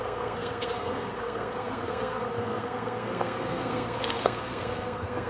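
Steady hum of a small swarm of honey bees clustered on the ground in the grass.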